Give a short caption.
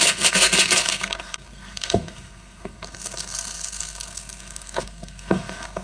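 A sneaker stepping on and crushing candy and plastic candy wrappers on a wooden floor.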